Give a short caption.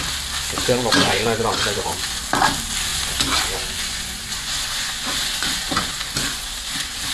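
Minced frog meat and chilli paste sizzling in a wok while a metal spatula stirs and scrapes it, with frequent clicks and knocks of the spatula against the pan.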